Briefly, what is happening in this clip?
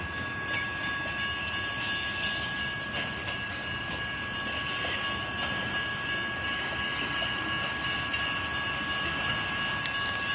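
Freight train rolling past: a steady rumble and rattle of wheels and freight cars, with two steady high-pitched tones ringing over it.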